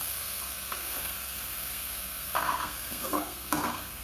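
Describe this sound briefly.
Chopped onions, green chillies, garlic and ginger hitting hot coconut oil in a nonstick kadai and sizzling, the sizzle starting suddenly and slowly dying down as the oil cools under the vegetables.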